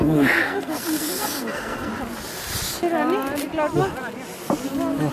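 Several people talking at once in a crowd, with bursts of hissing noise about half a second in and again in the middle, and a sharp click near the end.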